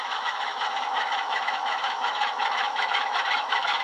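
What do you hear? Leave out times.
A DCC sound decoder in a Bachmann OO-gauge Class 47 model plays a recorded Class 47 Sulzer diesel engine through the model's small speaker.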